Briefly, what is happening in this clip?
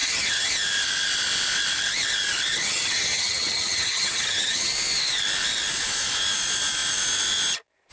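Electric drill driving a cheap hole saw through the sheet-metal front guard of a ute, a slow cut. The steady motor whine wavers in pitch as the saw bites, with three short breaks.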